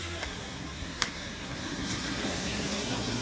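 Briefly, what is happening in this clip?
Road vehicles passing one after another on a nearby road.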